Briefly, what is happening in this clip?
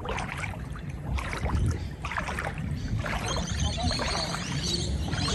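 Small waves lapping and splashing at a sandy shoreline around moored boats, over a low rumble of wind on the microphone.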